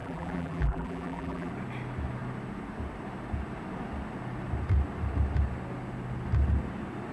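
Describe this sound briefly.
Steady low electrical hum and background hiss from a home recording setup.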